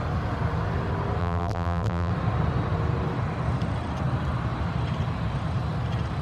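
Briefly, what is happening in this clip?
Boeing 737-800 jet engines running at low taxi power as the airliner rolls slowly past: a steady low drone with jet hiss over it.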